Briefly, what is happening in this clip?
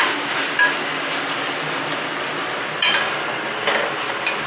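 Steel spatula stirring onion-tomato masala in a metal pot, knocking and clinking against the pot's side and rim in sharp, ringing clinks at irregular intervals, over a faint steady hiss.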